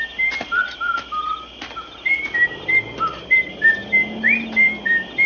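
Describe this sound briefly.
A man whistling a tune as he walks.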